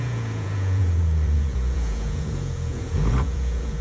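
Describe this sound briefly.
Mercedes E200's turbocharged four-cylinder engine revved repeatedly through its modified exhaust with AMG tips, each rev rising and falling, the sound still close to stock.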